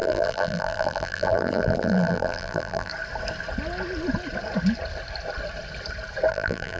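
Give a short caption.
Pool water churned by a man's arm to make a whirlpool, heard underwater.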